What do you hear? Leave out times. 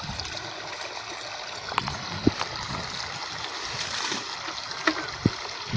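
Shallow water trickling steadily, with hands splashing and sloshing in it now and then.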